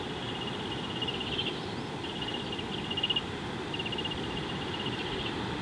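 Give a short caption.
Wildlife ambience: a steady low rush.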